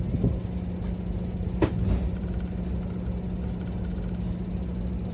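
A train's engine running with a steady low hum, with a brief sharp sound about two seconds in.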